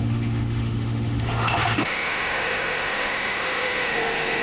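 Steady whirring of a cordless power cutter slicing through a van's sheet-metal side panel, starting with a click about two seconds in after a low steady hum.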